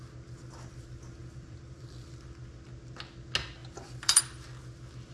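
A few light clicks and one short, bright scrape about two-thirds of the way in from hands working a throttle cable as its plastic sleeve is stripped, over a steady low hum.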